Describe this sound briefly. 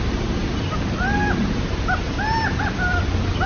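A bird calling from the scrub.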